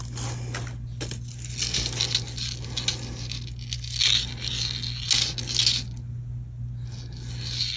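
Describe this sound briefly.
Costume jewelry being handled.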